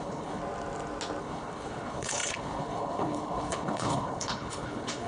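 Small clicks and taps of tweezers and small tools handling a disassembled phone's parts. There are a few scattered sharp ticks, the loudest a quick cluster about one and a half seconds in.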